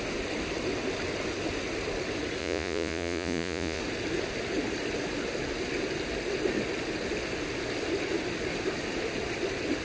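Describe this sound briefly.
Steady rush of flowing river water, even throughout, with a couple of faint ticks.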